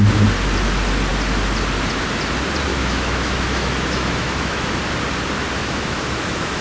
warns, skarl: small forest - the city, the country & me: trees swaying in the wind
stormy day (force 7), trees swaying in the wind, cars driving over cattle grid
the city, the country & me: june 24, 2013
24 June, 17:11